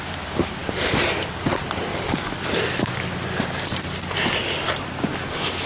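Footsteps on dirt and gravel, with scattered light knocks and handling noise about a second apart, over a faint steady low hum.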